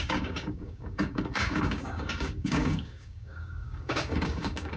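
Hard plastic clicking and knocking as the top of a Beyblade Burst stadium is fitted and snapped onto its base: a scatter of short sharp knocks, the loudest about one and a half and two and a half seconds in.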